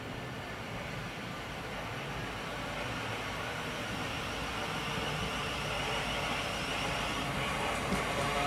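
Thameslink Class 700 electric multiple unit approaching along the line, its running noise on the rails growing steadily louder as it nears, with a faint whine coming in near the end.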